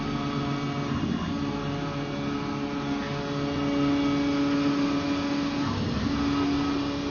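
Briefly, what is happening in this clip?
MINGDA MD-666 large-format FDM 3D printer printing. Its stepper motors whine in several steady tones that shift now and then as the print head changes direction, over the even hiss of its cooling fans.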